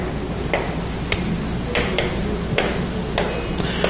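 Chalk tapping and clicking against a chalkboard as lines are drawn: about seven faint, sharp clicks spaced roughly half a second apart.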